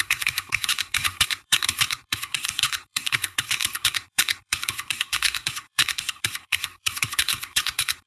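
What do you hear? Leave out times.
Computer keyboard typing: fast, continuous key clicks with a few brief pauses.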